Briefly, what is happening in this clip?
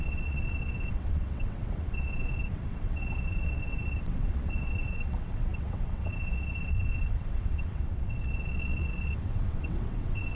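A downed FPV freestyle quadcopter's beeper sounding a repeating pattern of high beeps of uneven length, the locator alarm of a drone lying in the grass. Wind rumbles on the drone's camera microphone throughout.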